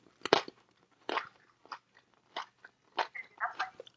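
Crisp fried fuchka shells being bitten and chewed close to the microphone: a string of separate crunches, roughly one every half second to second.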